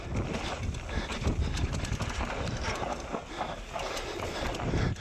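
Downhill mountain bike ridden fast down a dirt and root track: tyres scrabbling over the ground and the bike rattling with many sharp, irregular knocks, over steady wind rush on the bike-mounted camera's microphone.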